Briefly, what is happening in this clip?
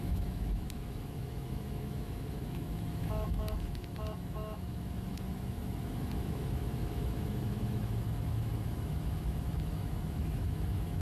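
Steady road and engine noise inside a moving Ford F-250 pickup's cab, with a faint steady whine throughout.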